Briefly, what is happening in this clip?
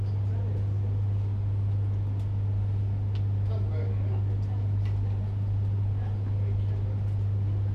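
A steady low hum that does not change in level throughout.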